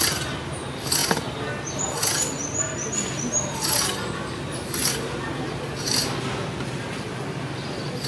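Dry leaf litter rustling and crackling in short bursts roughly once a second, with a few brief high bird chirps between about one and a half and three and a half seconds in, over a low steady background hum.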